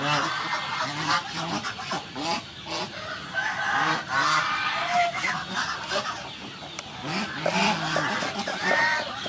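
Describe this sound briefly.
A flock of domestic geese honking, in loud bursts of many overlapping calls separated by short quieter spells.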